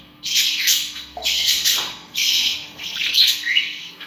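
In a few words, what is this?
budgerigar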